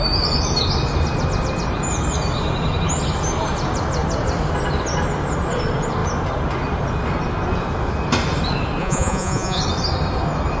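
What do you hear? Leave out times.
Birds chirping and trilling in repeated short phrases over a steady rumbling background noise.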